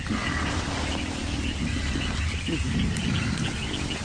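Rainforest ambience: an insect chirping in a steady pulse of about four chirps a second over a steady hiss, with low gliding grunts from mountain gorillas.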